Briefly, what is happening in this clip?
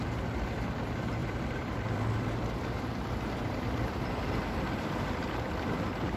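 DT-75 crawler tractor on the move, its turbocharged diesel engine running steadily, heard from the cab together with the clatter of its steel tracks.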